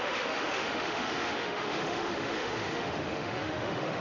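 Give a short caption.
Jet fighter, by its twin tails and swing wings an F-14 Tomcat, flying past with its engines making a steady loud rush.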